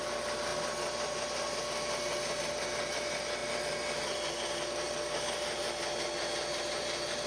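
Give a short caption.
Bandsaw resawing a board on edge along the fence, the blade cutting steadily through the wood with a constant hum under the sawing noise.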